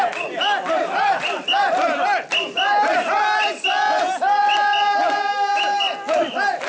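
Mikoshi bearers shouting a rhythmic carrying chant in unison as they heave the portable shrine along, many voices overlapping. About four and a half seconds in, one voice holds a long call for nearly two seconds over the chant.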